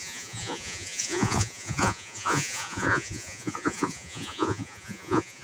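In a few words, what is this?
dog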